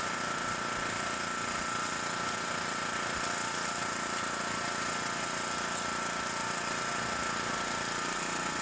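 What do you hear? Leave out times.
Keihan 800 series electric train running on street track.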